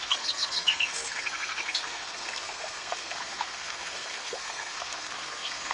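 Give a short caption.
Open wood campfire burning with a steady hiss and a few scattered sharp crackles.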